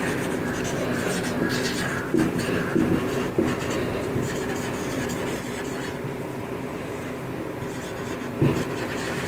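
Marker pen writing on a whiteboard: faint scratching strokes as a phrase is written, with a few slightly louder strokes along the way.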